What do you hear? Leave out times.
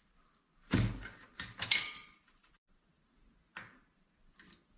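Tools working on the Predator 212 engine while the governor arm is removed: scattered metal clicks and knocks.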